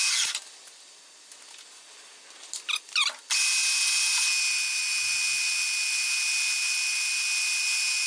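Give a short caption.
Metal lathe turning a metal bar: a steady, high-pitched cutting whine with a hiss, heard in several stretches that start and stop abruptly, with near-quiet gaps between them.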